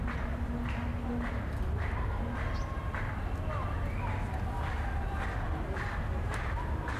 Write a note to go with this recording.
Ils sont une vingtaine de femmes et d'hommes. Ils suivent de jeunes mariés, chantent et frappent dans leurs mains. Je suis loin de la scène. Le son capté est donc de basse qualité.